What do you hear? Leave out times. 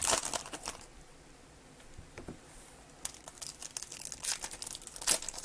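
Foil wrappers of Panini Certified basketball card packs crinkling and tearing as they are opened by hand.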